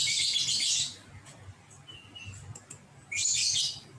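Birds chirping in two rapid, high-pitched bursts, one about a second long at the start and a shorter one near the end, with a faint short whistled note between them.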